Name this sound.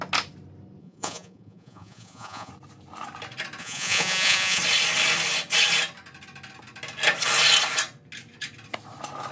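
drill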